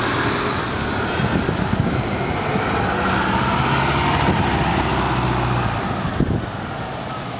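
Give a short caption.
MTA city transit buses driving past, their engines running with a whine that rises and falls, amid street traffic.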